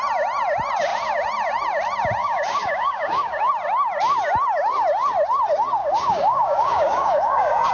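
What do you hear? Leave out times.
Emergency vehicle sirens.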